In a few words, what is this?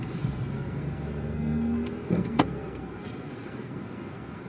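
car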